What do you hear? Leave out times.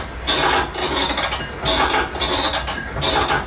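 Plate-loaded seated leg curl machine worked through repetitions.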